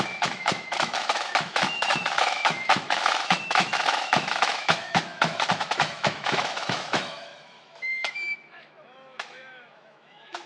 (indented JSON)
{
  "title": "Ulsterville Ave, Belfast, UK - 2022-07-12-Belfast Orange Day Parade-Lifted Restrictions",
  "date": "2022-07-12 11:25:00",
  "description": "Due to the Covid-19 pandemic, the Orange Day parades were previously restricted in size and attendance. In 2022, the parade was back on in pre-covid conditions, meaning a full day of marching and celebration. The recordings took place such as the recording position of last year and the return route marching was recorded within a flat less than 300m from Lisburn Road. The recordings are separated into four sections to best time compress the activities taking place during the march, Section 1 – beginning of marching, Section 2 – marching break, Section 3 – continued marching, and Section 4 – return route marching through the perspective on window listening. Recording of Full Parade, Return Parade, marching, viewers, helicopters, drums, whistles, flutes, accordions, vehicles, chatter, celebration, bottles, drinking, smoking, and stalled vehicles.",
  "latitude": "54.58",
  "longitude": "-5.94",
  "altitude": "21",
  "timezone": "Europe/London"
}